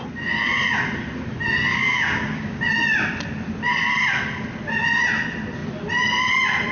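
Chimpanzee calling: a high cry repeated about once a second, about seven times, each call sliding down in pitch.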